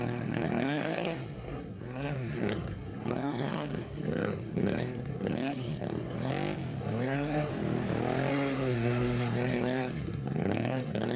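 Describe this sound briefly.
ATV (quad bike) engines revving hard through deep mud, the pitch rising and falling again and again as the throttle is worked.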